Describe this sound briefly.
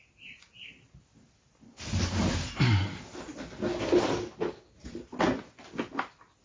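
Battery-pack parts being handled on a workbench.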